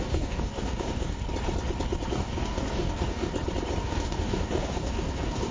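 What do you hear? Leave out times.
The reproduction Spirit of St. Louis's piston aero engine, heard from inside the cabin.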